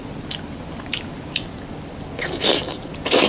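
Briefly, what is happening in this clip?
A person biting into a piece of milkfish belly fat braised in vinegar (paksiw na bangus), held in the fingers close to the microphone: a few faint wet clicks.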